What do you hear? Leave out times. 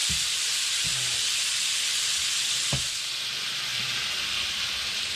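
A whole trout frying in a cast-iron skillet of oil and butter, sizzling steadily as freshly squeezed lemon juice cooks in the hot fat. A few soft low knocks come through.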